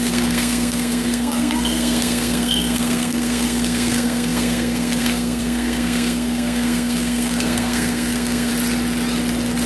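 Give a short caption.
Potatoes and eggs sizzling in a nonstick frying pan as a silicone spatula stirs and flips them, over a steady low hum.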